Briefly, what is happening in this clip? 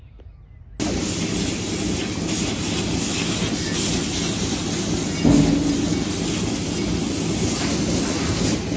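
Metal clattering and knocking at a hoof-trimming chute.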